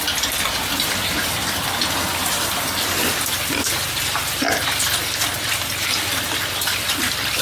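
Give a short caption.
A pen of pigs feeding on chopped greens: scattered short grunts among wet chewing and snuffling.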